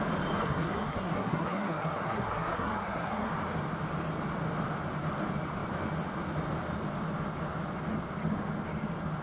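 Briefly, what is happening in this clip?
A motorcycle riding at a steady speed: the engine hums steadily under a loud, even rush of wind on the microphone.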